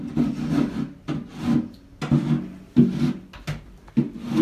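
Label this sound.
snow shovel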